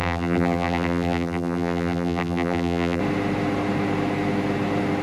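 Spa pump's electric motor running steadily on its repaired shaft, spinning the impeller: a steady hum that comes up to full about half a second in.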